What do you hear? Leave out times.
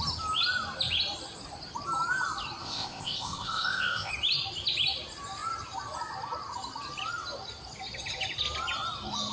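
Birds chirping and calling in a busy chorus, short arched chirps repeating again and again, over a steady high-pitched drone.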